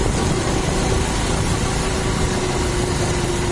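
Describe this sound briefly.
Motorcycle engine running steadily at low speed, a low rumble with a steady hum.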